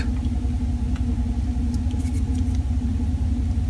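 Steady low hum inside a truck cab, with a few faint small clicks and scratches as fingers pick at a wax queen cell to open it.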